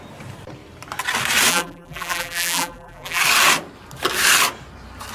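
Steel trowel scraping stucco onto cement board, pushed on hard: a rough rubbing scrape in about five strokes, roughly one a second, starting about a second in.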